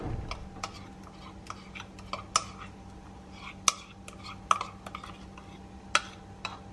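A metal utensil scraping and clinking against a ceramic bowl as pancake batter is scraped out into a frying pan: a dull knock at the start, then irregular sharp clinks.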